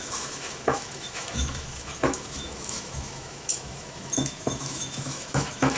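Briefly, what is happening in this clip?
Raw chicken drumsticks being rolled and rubbed by hand in a small ceramic bowl of dry spice mix: scattered light taps and clinks of meat and fingers against the bowl.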